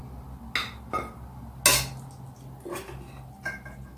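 Steel ladle knocking and scraping against a cooking pot and serving dish while chicken pieces are scooped out of gravy: a few scattered clinks, the loudest about two seconds in, over a low steady hum.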